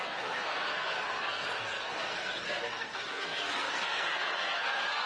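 Live audience laughing steadily, swelling a little in the last couple of seconds.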